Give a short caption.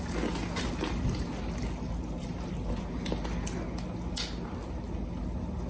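Silicone spatula stirring thick toffee sauce in a stainless steel saucepan.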